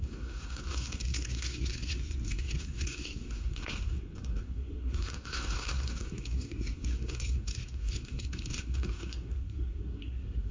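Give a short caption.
Rustling and crinkling as someone crouched on the ground handles loose debris.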